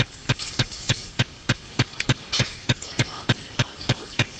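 Steady, regular clicking, about three sharp clicks a second, over a faint hiss.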